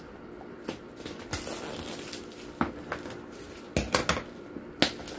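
Kitchen scissors snipping and scraping at the plastic wrap and tape on a cardboard box, with a handful of short clicks and crinkles and pauses between them. The crinkling gets louder near the end.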